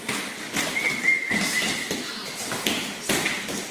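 Bare feet thudding and slapping on foam pads and floor mats as children jump, stomp and strike, a string of irregular taps and thuds. A brief high squeak comes about a second in.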